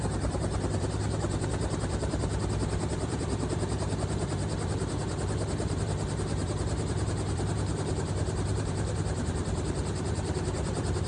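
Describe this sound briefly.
Robinson R44 tour helicopter running.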